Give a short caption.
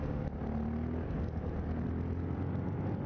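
Motorcycle engine running steadily at low speed, its pitch shifting slightly, with wind rushing over the microphone.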